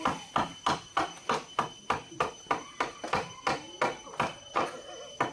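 Hammer blows on a wooden post, a steady run of sharp knocks at about three a second.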